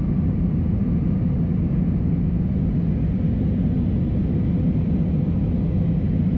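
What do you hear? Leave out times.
Steady low drone inside the passenger cabin of an Airbus A320-232 jet airliner, from its IAE V2500 engines and the air around the fuselage.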